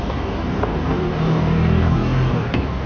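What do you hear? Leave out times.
Busy street noise: a steady low rumble of traffic, with many scattered sharp knocks and clicks over it.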